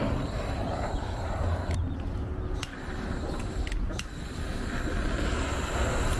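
Handheld torch blowing its flame into charcoal briquettes to light them: a steady rushing hiss, with wind rumbling on the microphone and a few sharp clicks.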